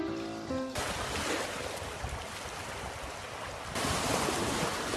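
Surf breaking on a shore, with wind buffeting the microphone. About four seconds in it jumps to louder waves splashing over driftwood.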